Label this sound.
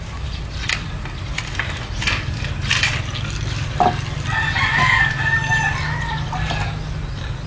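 rooster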